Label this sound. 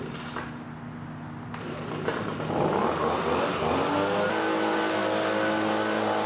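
leaf blower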